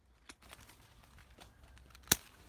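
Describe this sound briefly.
Hand pruning shears snipping off pomelo branch tips: a series of sharp clicks as the blades close.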